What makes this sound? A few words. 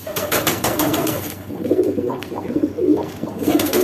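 pigeon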